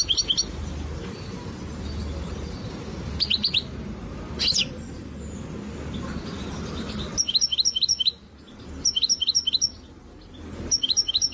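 A small songbird giving short bursts of rapid high chirps, four or five notes a burst, repeated five times with pauses between, and one single sweeping note in between.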